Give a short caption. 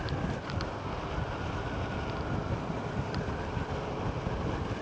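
Wind rushing and buffeting over a helmet or action-camera microphone, with road noise, while riding a Will Mason T1S electric moped at about 35 mph. A faint steady whine runs underneath.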